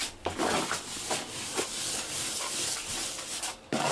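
Rubber grooming brush being stroked through a cat's fur close to the microphone: a rubbing, rustling sound in repeated, uneven strokes.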